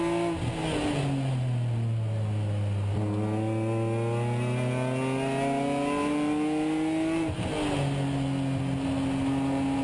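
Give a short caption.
BMW Z4 M Coupé race car's straight-six engine heard from inside the cockpit at racing speed.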